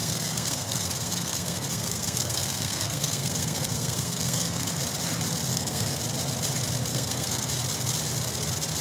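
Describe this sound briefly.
Black Cat Neon sparkler burning with a steady, even hiss.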